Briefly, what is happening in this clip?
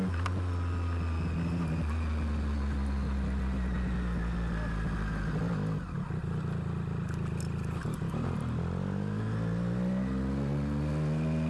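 Motorcycle engine under way, revving up with rising pitch and dropping sharply at each upshift.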